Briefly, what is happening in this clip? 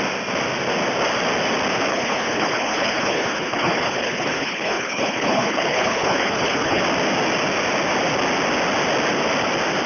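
Many hand-held fireworks rockets (coets borratxos) hissing together in one dense, continuous rush of sparks.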